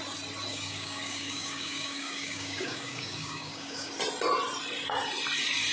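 Rice being stirred with metal tongs in an aluminium pressure cooker: scraping against the pot, with a few sharp clinks about three and a half to four and a half seconds in, over a steady hiss.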